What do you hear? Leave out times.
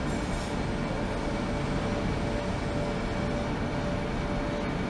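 Ultrasonic cleaning tank running: a steady noise from the ultrasound-driven water, with two faint steady tones in it.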